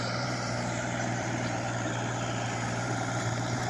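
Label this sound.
tractor engine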